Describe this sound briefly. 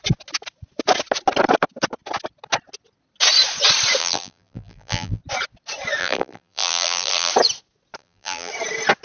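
Irregular scraping and knocking from loose pine planks being handled and slid across a wooden plank frame, in short bursts with brief pauses between them.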